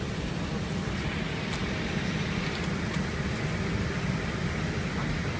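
Steady low rumble and hiss inside an Airbus A319 cockpit as the airliner taxis along the runway, with a couple of faint ticks about one and a half and two and a half seconds in.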